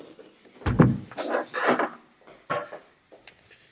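A heavy portable Bluetooth speaker set down on a table with a thump about a second in, followed by scraping and rustling handling noise and a short click near the end.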